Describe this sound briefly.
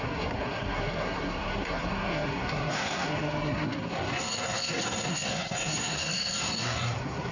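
Diesel locomotives of a train running with a steady rumble and engine hum.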